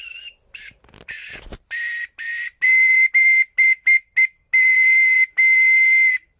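Clay bird whistle blown in a series of toots at one high, steady pitch with a breathy hiss: the first few a little higher and shorter, then quick short toots and several longer held notes about a second each. A low thump about one and a half seconds in.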